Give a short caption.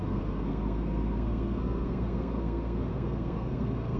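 Inside a car.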